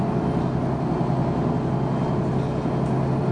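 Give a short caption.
Mercedes-Benz Citaro G articulated bus's OM 457 hLA six-cylinder diesel running steadily, heard inside the passenger cabin, with a few sharp interior rattles.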